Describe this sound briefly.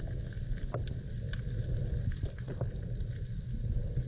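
Muffled underwater sound picked up by a GoPro in its waterproof housing: a low rumble of moving water with scattered clicks.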